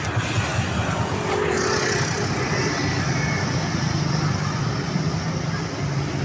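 Street traffic with a steady hum of motor scooter and car engines and tyre noise as vehicles pass close by.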